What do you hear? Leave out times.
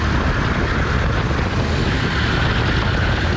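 Racing kart engine running hard during a race, heard together with a steady rushing noise.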